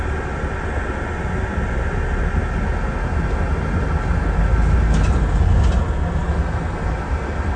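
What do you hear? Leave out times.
Steady low drone of a double-decker bus heard from inside on the upper deck: engine and road rumble with a layer of steady whining tones.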